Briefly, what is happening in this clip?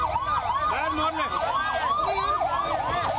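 Police escort vehicle's siren in a fast yelp.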